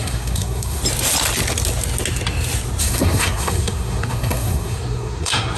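Scattered light metallic clicks and taps of a hand nut driver working the single screw on an air-conditioner capacitor's mounting bracket, with a sharper knock near the end, over a steady low hum.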